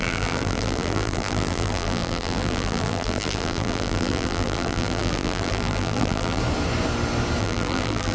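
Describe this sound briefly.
Steady low hum of rooftop air-conditioning equipment running.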